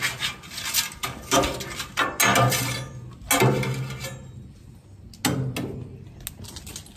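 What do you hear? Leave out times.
Metal spatula scraping and sliding across the steel top of a Blackstone 28-inch griddle, spreading cooking oil in repeated uneven strokes.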